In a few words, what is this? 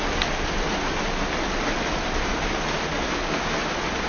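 hiss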